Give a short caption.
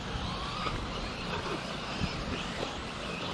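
Radio-controlled off-road buggies racing around a dirt track: thin, high-pitched motor whines rise and fall in pitch as the cars accelerate and brake, over a steady background noise.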